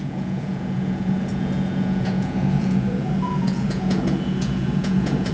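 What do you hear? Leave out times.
A steel ladle clinks and scrapes against a steel kadai as cooking oil is ladled in. Beneath it runs a loud, steady low hum of kitchen machinery.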